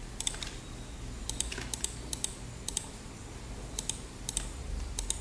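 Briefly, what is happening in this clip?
Computer keyboard keys and mouse buttons clicking irregularly, a few at a time with short gaps, over a low steady hum.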